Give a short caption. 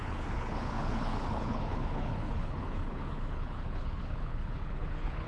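Steady low road and engine rumble of a car being driven.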